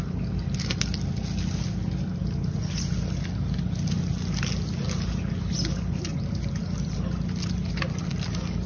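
A steady low rumble, with scattered light rustles and clicks from a collapsible nylon-mesh fish trap being handled and folded.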